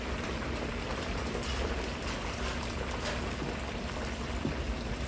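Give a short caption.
Battered chicken pieces deep-frying in a wok full of hot oil: a steady crackling sizzle and bubbling.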